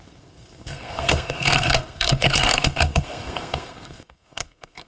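A rapid, irregular run of clicks and clatter lasting about three seconds, starting about a second in, from the rifle being handled after the shot.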